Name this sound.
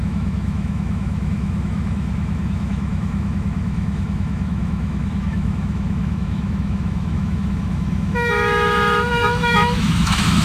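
train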